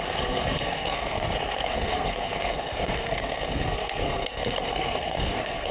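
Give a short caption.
Mountain bike ridden fast along a dirt forest trail, heard from a handlebar-mounted camera.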